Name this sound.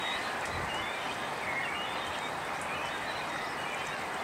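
birds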